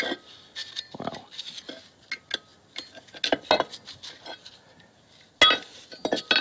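Light metallic clinks and taps, scattered and irregular, from handling a removed Mercedes M112 V6 aluminium water pump. The sharpest knock comes a little past halfway.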